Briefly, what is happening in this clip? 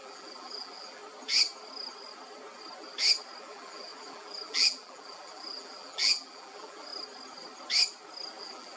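Ryukyu scops owl calling.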